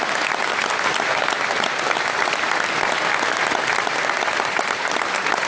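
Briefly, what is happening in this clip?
Audience applauding: many people clapping at once, dense and steady, with some sharper claps close by.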